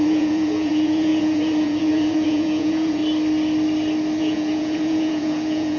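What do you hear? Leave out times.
A small motor humming steadily: one held tone over a hiss.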